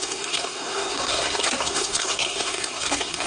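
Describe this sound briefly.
Knife slicing through packing tape on a cardboard box.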